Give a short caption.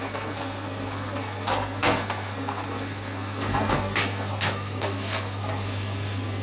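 Small magnet figurines clacking against a metal refrigerator door as they are handled and pressed back into place. There are a dozen or so sharp clicks.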